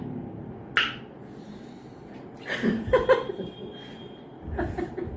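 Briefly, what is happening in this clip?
Sharp hissing breaths through the mouth from the chili heat of very spicy fuchka (pani puri).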